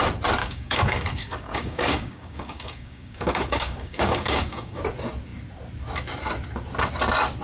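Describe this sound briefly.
Plastic housing of a BenQ HT2050 projector being handled and fitted back together.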